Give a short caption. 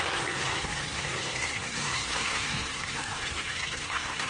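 Cooled brine poured from a metal stockpot into a clear plastic food container over a brisket.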